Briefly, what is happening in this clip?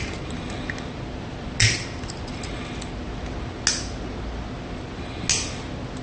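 Irregular sharp metallic clicks and taps of a thin steel tool working at the back of a Miwa DS wafer lock cylinder, handled on a stone bench top.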